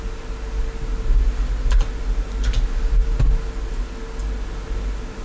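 Three faint clicks of computer input, a little under a second apart around the middle, over a faint steady hum.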